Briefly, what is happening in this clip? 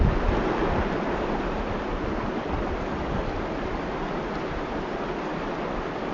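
River water rushing past in a steady, loud rush of noise, with some low gusty rumble.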